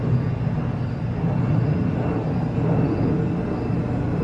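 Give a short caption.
A jet airliner passing overhead.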